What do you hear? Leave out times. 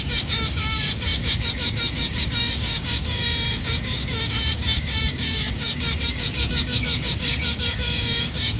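Honey bee buzzing in rapid, uneven bursts, muffled, as it struggles trapped in a spider's web; the pitch wavers at times. This is the distress buzzing of a bee fighting off a spider's attack.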